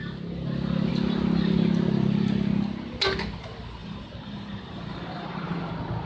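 A single sharp plastic click just before the middle as the wiring harness connector's latch is pried up and the coupler pulled apart. Under it, a low engine hum swells for a few seconds and then eases off.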